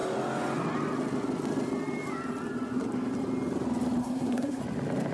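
Motorcycle engines running loud and steady, coming up sharply at the start.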